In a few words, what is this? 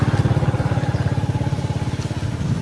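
vehicle engine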